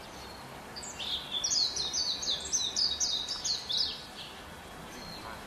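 A songbird singing: runs of quick, high, falling chirps, about four or five a second. The longest run starts about a second in and lasts some three seconds, and a shorter one comes near the end.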